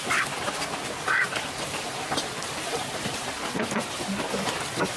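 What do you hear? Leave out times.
White domestic ducks quacking in short, scattered calls as they feed.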